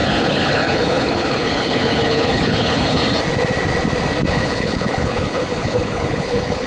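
Distant Airbus A321 jet engines running just after start-up: a steady rumble and hiss with a faint high whine. A single short knock about halfway through.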